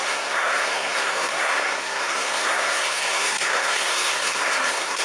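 Tsunami floodwater rushing inland as a steady wash of water noise. A short sound repeats on top of it about once a second, with a few sharp clicks.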